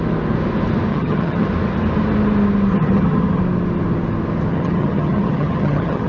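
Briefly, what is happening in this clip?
Mercedes C63 AMG's 6.3-litre V8 heard from inside the cabin, running steadily at speed under road noise.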